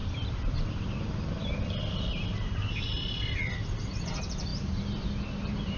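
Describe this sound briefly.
Several small birds singing in the background.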